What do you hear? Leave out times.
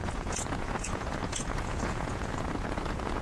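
A spoon clinking and scraping in a bowl of hot milk.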